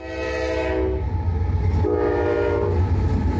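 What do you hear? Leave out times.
Kansas City Southern freight train's diesel locomotive air horn sounding three chord blasts.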